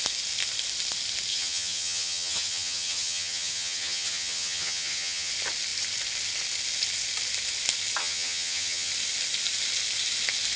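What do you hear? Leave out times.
Thin slices of raw pork sizzling steadily on the hot ridged plate of an electric grill pan, with occasional small pops of spitting fat.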